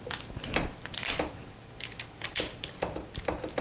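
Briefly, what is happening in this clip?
Small metal tools and parts being handled on a workbench: scattered clicks, taps and clatters.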